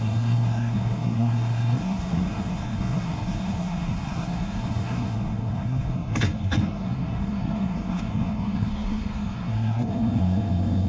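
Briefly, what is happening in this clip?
Hot air rework station blowing a steady, humming stream over a laptop logic board chip, its low tone shifting now and then.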